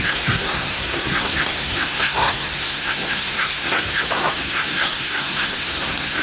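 Waterfowl giving a long series of short, soft calls, several a second, with one sharp click about four seconds in.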